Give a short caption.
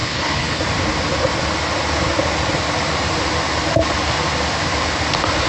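Steady low hiss of the ROV control-room audio feed.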